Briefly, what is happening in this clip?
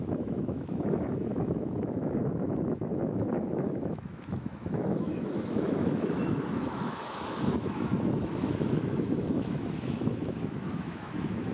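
Wind buffeting the microphone over the low running of a diesel-electric locomotive, NS 2200 class No. 2278, as it approaches along its carriages.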